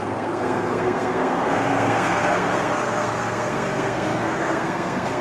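Steady noise of running engines and traffic, with a few held low engine tones. It swells about one and a half seconds in and eases off again.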